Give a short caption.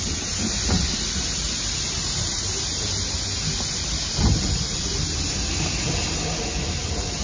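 Steam hissing steadily from a 15-inch-gauge Romney, Hythe & Dymchurch Railway steam locomotive standing at the platform, with a few short clunks along the train.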